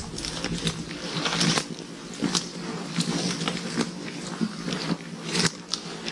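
Irregular crunching steps on a rocky trail, from hikers and pack goats walking in a line.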